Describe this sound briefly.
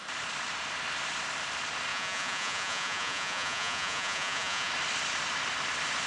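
Fire trucks idling at the scene.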